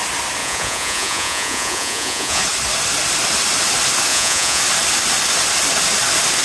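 Steady rush of the Liffey Falls cascade, growing slightly louder about two seconds in.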